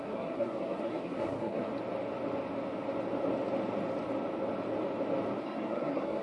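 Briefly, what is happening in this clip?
Steady road noise of a vehicle driving on pavement, heard inside the cabin.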